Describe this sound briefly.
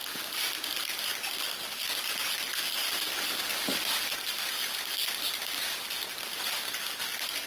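A litter of puppies eating together from a metal feeding dish: a steady, irregular crackle of small clicking, smacking and chewing noises.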